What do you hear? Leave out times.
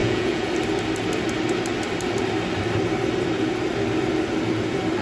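Wooden chopsticks beating raw eggs in a ceramic bowl.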